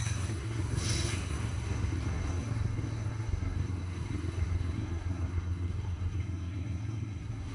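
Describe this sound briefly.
Union Pacific diesel freight locomotives passing close, a loud steady engine drone with a high whine.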